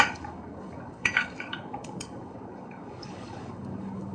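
Knives and forks clinking and scraping on dinner plates: a few sharp clinks, the loudest just after the start and another pair about a second later.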